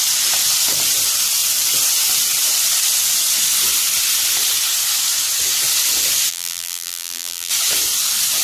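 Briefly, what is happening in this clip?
Bitter gourd slices and chopped tomato sizzling as they fry in a nonstick pan, a steady high hiss, with soft scrapes of a wooden spoon stirring them.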